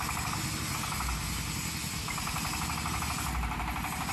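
Engine of a small open vehicle carrying a mobile bandsaw rig, chugging in a rapid, even knock as the vehicle drives off.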